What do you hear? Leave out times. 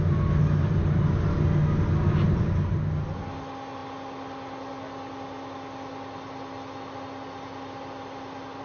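Claas Lexion combine harvester running steadily at work, heard from inside the cab as a loud, even low drone.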